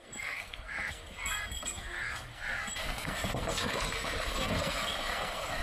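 A bird calls five times in quick succession. From about halfway the hooves of a pair of bulls and the wheels of their bullock cart clatter on a dirt track, growing louder as the cart approaches.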